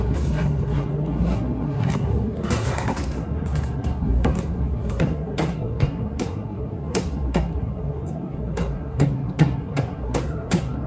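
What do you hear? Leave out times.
Light clicks and taps of small objects being handled close to the microphone while rummaging for a chapstick.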